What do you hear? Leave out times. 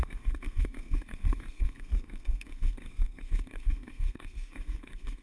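Running footsteps on sand and gravel, with gear jolting the body-worn camera.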